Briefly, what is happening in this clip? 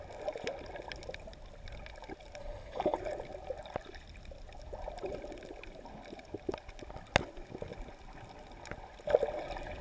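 Muffled underwater water movement heard through a camera's waterproof housing just below the surface: sloshing and gurgling that swells and fades, with a low rumble and scattered sharp clicks.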